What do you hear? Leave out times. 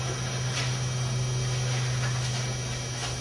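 Steady low electrical hum with background hiss from the microphone and sound system, broken by a few faint clicks.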